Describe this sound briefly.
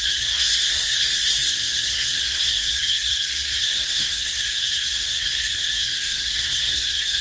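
Cicadas buzzing in one steady, unbroken high-pitched drone that neither rises nor falls.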